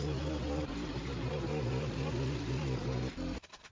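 Gas string trimmer engine running steadily at high speed while edging overgrown grass along a concrete driveway. The sound stops abruptly about three and a half seconds in.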